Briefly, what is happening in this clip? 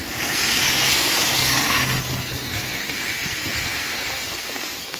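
An SUV drives past close by on the road.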